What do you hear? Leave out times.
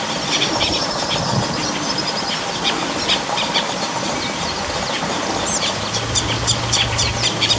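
Small birds chirping: a dense run of short, high chirps and ticks, with a faint low hum that comes and goes.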